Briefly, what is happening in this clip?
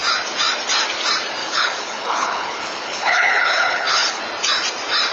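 Harsh animal calls.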